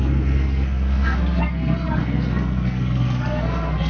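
A steady low machine hum, with indistinct voices talking over it partway through.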